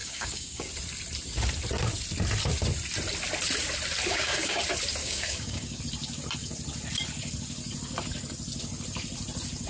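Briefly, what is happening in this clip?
Water trickling and splashing.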